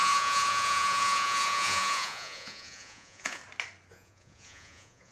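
Hair dryer blowing with a steady whine, switched off about two seconds in so that its motor spins down and fades; then two sharp clicks a third of a second apart.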